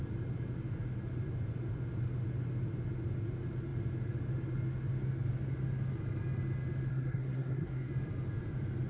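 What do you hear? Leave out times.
Steady cabin noise inside a Boeing 777-200 airliner in flight: a low drone of the engines and rushing air, with faint whining tones that drift slightly in pitch.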